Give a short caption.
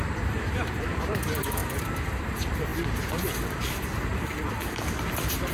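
Futsal players' voices calling out over a steady low background rumble.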